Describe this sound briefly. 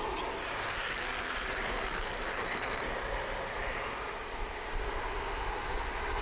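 Wind rush and the rumble of longboard wheels rolling fast on asphalt.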